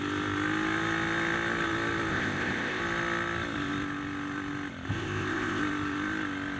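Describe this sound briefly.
Dirt bike engine running under way, its pitch rising and falling as the throttle is opened and closed.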